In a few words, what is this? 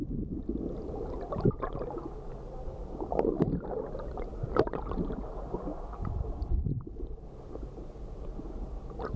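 water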